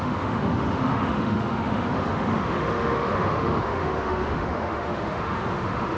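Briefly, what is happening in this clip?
Highway traffic crossing a bridge over the river, tyres and engines running steadily over the rush of the rapids.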